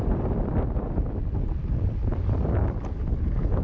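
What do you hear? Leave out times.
Wind buffeting the camera microphone as a 2017 Trek Farley EX 8 fatbike runs fast down a dirt trail, with a dense rumble and many quick knocks and rattles from the fat tyres and frame over bumps.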